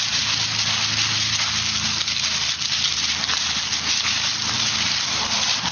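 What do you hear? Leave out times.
Dry fallen leaves rustling and crackling underfoot with many small crunches, over a steady hiss and low hum of recording noise.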